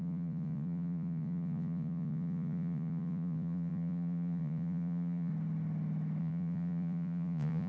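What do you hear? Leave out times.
Car engine heard from inside the cabin, droning steadily as the car pulls out.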